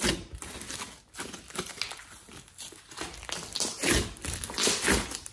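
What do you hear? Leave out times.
Hands kneading, squeezing and folding a thick glossy slime mixed with clay.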